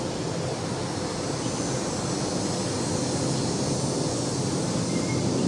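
Steady outdoor ambience: insects droning at a high pitch, swelling a little in the middle, over a constant low hiss.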